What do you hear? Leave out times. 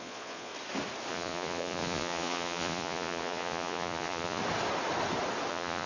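Sea waves washing near the shore, with wind on the microphone.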